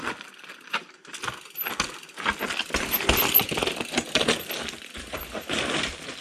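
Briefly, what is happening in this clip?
Mountain bike tyres rolling over loose rocks and gravel on a steep, stony descent: an irregular clatter and crunch of stones, with the bike rattling over the bumps.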